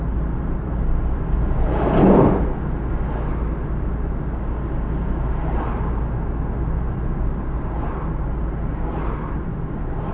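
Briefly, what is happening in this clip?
Steady road and engine noise of a car being driven, with several other vehicles swooshing past.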